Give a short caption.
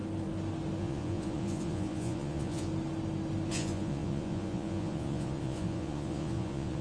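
A steady appliance hum with a constant low tone runs over a boiling stockpot. A few sharp clicks and knocks cut in.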